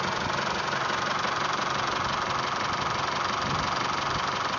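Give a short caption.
Holden Colorado's 3.0-litre four-cylinder turbo diesel idling steadily, heard over the open engine bay.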